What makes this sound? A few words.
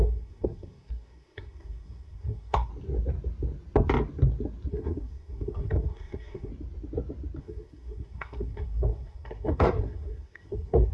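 angle grinder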